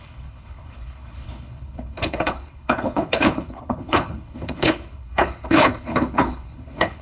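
Ratchet wrench clicking in short, irregular bursts, about ten of them starting some two seconds in, as a deep socket runs a nut onto a rear subframe stud.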